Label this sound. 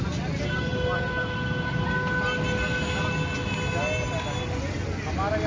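vehicle horn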